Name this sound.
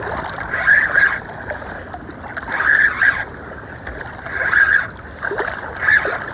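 fishing reel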